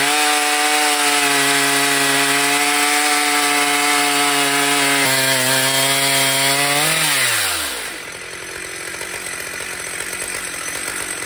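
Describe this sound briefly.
Two-stroke Stihl MS 881 chainsaw in an Alaskan chainsaw mill running hard while ripping a slab off an oak log, its pitch dipping briefly under load.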